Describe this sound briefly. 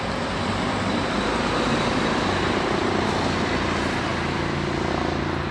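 Steady road traffic: a continuous rush of passing vehicles with a low engine hum that swells and fades.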